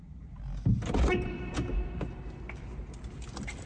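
Car door opened from outside: two sharp clunks of the handle and latch about half a second in, followed by a steady tone that fades over about a second and a half, then a few light clicks.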